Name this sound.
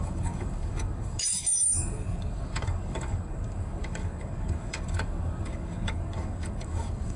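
hand tools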